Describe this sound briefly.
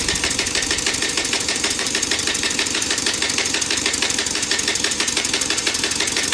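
Pneumatic impact wrench (air gun) hammering steadily on truck-trailer wheel nuts to undo them: a fast, even rattle of impacts.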